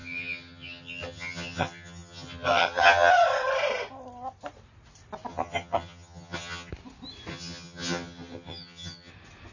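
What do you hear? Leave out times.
Roosters crowing.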